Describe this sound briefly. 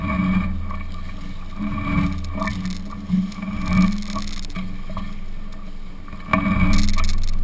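Rubbing, irregular knocks and rustling from an action camera strapped to an elephant as she walks and feeds in brush, with louder stretches of scraping as branches and leaves brush past.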